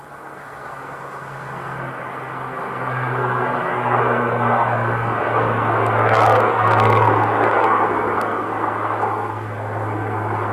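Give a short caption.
Airbus A350's two Rolls-Royce Trent XWB jet engines as the airliner comes in to land.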